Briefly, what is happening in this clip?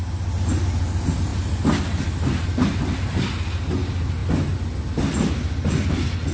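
Freight train rolling past: a steady low rumble of the cars with wheels clicking and knocking over the rail joints.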